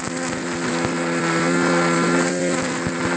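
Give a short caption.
Backpack brush cutter's small petrol engine running steadily at cutting speed, its 2.2 mm nylon trimmer line whipping through grass with a hiss.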